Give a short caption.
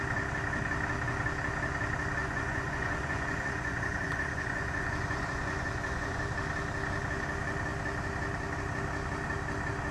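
Fire engine's aerial ladder truck running steadily at idle, with a steady high whine over the engine hum, as it powers the extended ladder.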